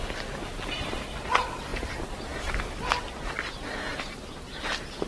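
Footsteps on a concrete slab path: a handful of separate, unhurried steps.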